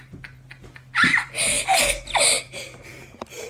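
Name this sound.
laughter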